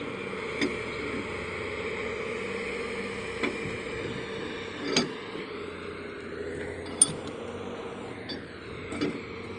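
A steady mechanical hum with sharp metallic clinks and knocks every second or two, two of them close together near the end.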